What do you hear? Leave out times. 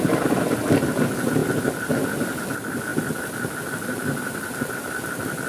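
Heavy rain falling steadily.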